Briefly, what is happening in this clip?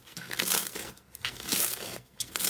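Fingers pressing and poking slime, giving crackling, popping squishes.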